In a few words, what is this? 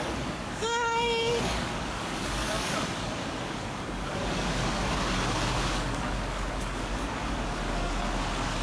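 traffic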